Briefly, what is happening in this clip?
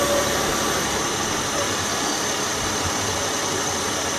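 2016 Audi S4's supercharged 3.0-litre V6, with a stage 1 tune and aftermarket intake, running under way and heard from beneath the engine: a steady mix of engine, supercharger and road noise.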